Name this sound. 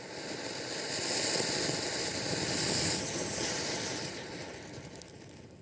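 firework fountain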